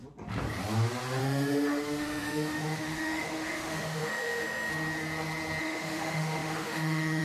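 A few light knocks, then a DeWalt random orbital sander is switched on about half a second in: its motor rises in pitch up to speed and then runs steadily as it sands a wooden cart top with 120-grit paper.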